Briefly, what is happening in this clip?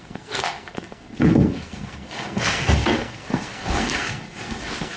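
Two small dogs play-fighting on a leather sofa.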